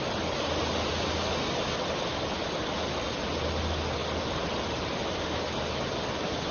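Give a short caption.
Waterfall and stream rushing steadily over rock.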